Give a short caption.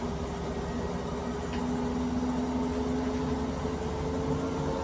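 Cabin noise of a 2007 MAN NG313 CNG articulated city bus under way: a steady rumble from the gas engine and drivetrain with whining tones that slowly rise in pitch.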